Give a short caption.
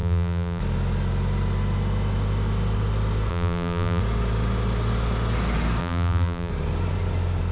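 A motor vehicle engine running steadily with road noise.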